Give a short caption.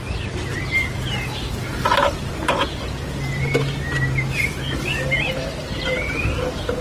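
Small birds chirping and calling over a low steady hum.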